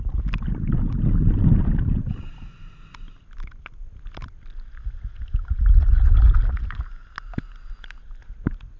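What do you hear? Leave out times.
Scuba diver breathing through a regulator, heard through a helmet-mounted camera housing under the diver's hood.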